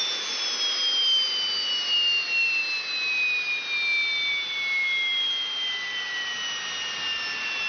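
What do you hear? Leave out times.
Turbomeca Astazou 3N2 gas turbine running steadily at speed with a high whine.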